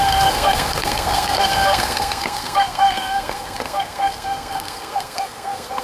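A flock of large waterfowl calling over and over, the calls growing fainter and sparser until they have nearly died away by the end.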